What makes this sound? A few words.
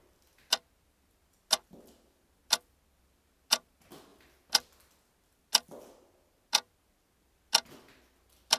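ticking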